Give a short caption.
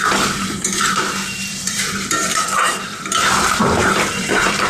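A spatula stirring and scraping potatoes and spice paste in a kadai, with irregular scrapes and knocks against the pan over a continuous sizzle as the masala fries over medium-to-high heat.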